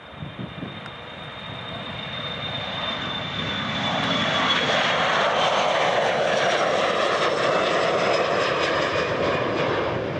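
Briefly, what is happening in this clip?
Airbus A320 jet engines (CFM56) at take-off power during the take-off roll, a steady loud rumble.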